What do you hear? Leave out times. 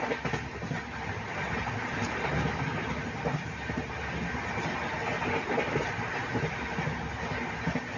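Passenger train running, heard from inside a coach by an open window: a steady rumble of wheels on the track.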